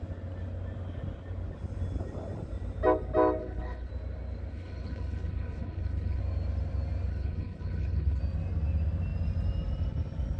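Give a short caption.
Caltrans F59PHI diesel locomotive moving a bilevel passenger train off from the platform.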